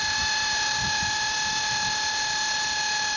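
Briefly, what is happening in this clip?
Air ratchet spinning the centre bolt of a bolt-type puller to draw the crankshaft pulley off a Toyota 3S-FE engine. It runs with a steady high whine in four long bursts with short pauses between them, and its pitch dips now and then.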